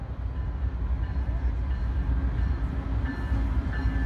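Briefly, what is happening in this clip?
Union Pacific diesel freight train passing.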